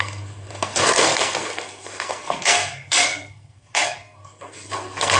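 Crinkling of a plastic packet of poha (dry flattened rice) being handled, in several bouts of crackly rustling with short pauses between.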